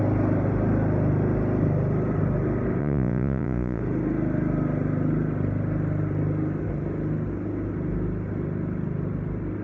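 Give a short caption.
Walk-behind lawn mower's small engine running steadily under load while mowing.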